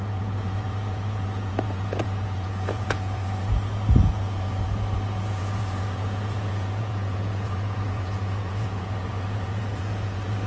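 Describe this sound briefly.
A steady low machine hum with a faint steady whine over it, like an electric fan or air conditioner running in a room.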